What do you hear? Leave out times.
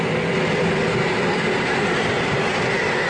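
An EN57-type electric multiple unit running in along the platform, its rising whine and wheel-on-rail noise growing louder.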